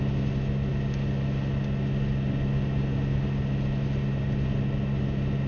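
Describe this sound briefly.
Steady drone of a car's engine and tyres on a snow-covered road, heard from inside the cabin, with a low hum held at an even pitch.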